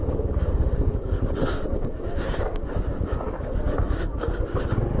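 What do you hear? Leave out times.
Wind buffeting the microphone of a moving scooter, a heavy rumble with a fluttering edge, over the scooter's running engine.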